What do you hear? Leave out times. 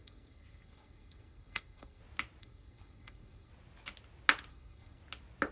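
Diamond painting drill pen picking round resin drills from a plastic tray and pressing them onto the canvas: small, irregular clicks and taps, some in quick clusters with pauses between.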